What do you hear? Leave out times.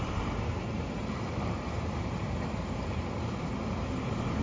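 Intercity coach's diesel engine running as the bus pulls out, a steady low rumble.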